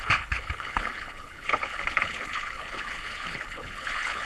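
Sea water sloshing against the hull of a small drifting boat, a steady hiss, with a few sharp knocks in the first two seconds.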